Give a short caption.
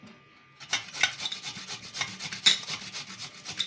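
Fresh ginger being grated on a stainless-steel hand grater: rapid back-and-forth rasping strokes, stopping for short pauses now and then.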